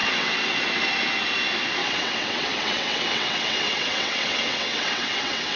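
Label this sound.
electric motor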